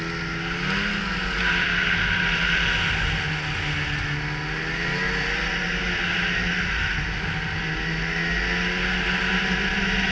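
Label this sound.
snowmobile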